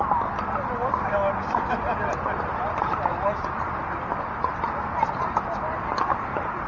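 Pickleball paddles popping the hard plastic ball across several courts, in irregular sharp pops, the loudest about one and a half seconds in, over a background of distant players' chatter.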